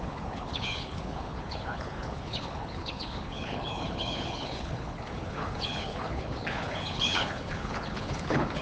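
Small birds chirping, short calls a few times a second. Near the end come a horse's hoofbeats as it canters past on the arena footing.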